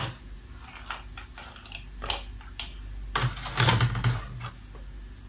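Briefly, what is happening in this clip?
Hands handling mung bean sprouts and a plastic container on a countertop.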